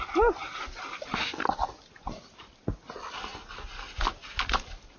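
Shallow seawater sloshing and splashing as hands work a fishing net, with several sharp clicks and knocks, the loudest a little past four seconds in. A short whine that rises and falls comes about half a second in.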